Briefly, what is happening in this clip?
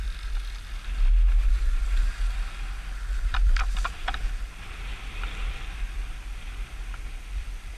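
Wind buffeting the microphone of a head-mounted camera with a low, uneven rumble, over the hiss of skis sliding through powder snow. A few sharp clicks cut through.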